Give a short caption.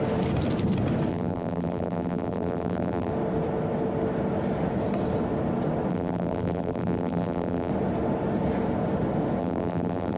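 Cabin noise of a BYD large electric bus under way: steady road and tyre rumble with a faint electric-drive whine that comes and goes, and two brief knocks from bumps in the road.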